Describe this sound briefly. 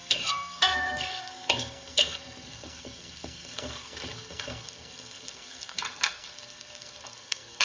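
Garlic, shallots and small dried fish sizzling in hot oil in a metal wok, while a metal spatula stirs, scrapes and knocks against the wok at irregular intervals.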